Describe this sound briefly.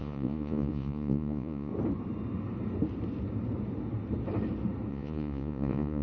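Thunderbird limited express electric train running at speed, heard inside the passenger car: a steady low rumble of wheels on rails and car body, with a few faint clicks and knocks.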